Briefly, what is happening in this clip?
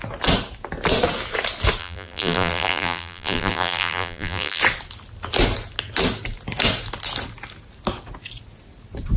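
Hands squishing, folding and stretching a large mass of glossy slime, making irregular sticky pops, crackles and tearing sounds.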